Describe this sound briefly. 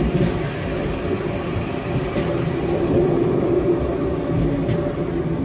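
Solaris Tramino S105P low-floor tram running along the track: a steady rumble of wheels on rails, with a few clicks.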